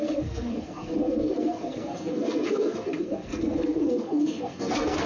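Racing pigeons cooing, a continuous low warbling.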